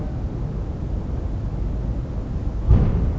Berlin: Vermessungspunkt Friedel- / Pflügerstraße - Klangvermessung Kreuzkölln ::: 17.04.2013 ::: 02:21
Berlin, Germany, April 2013